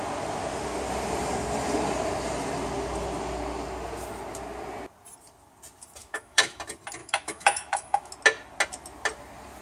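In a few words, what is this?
ratchet wrench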